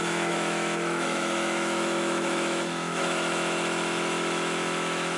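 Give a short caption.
CNC wood lathe running.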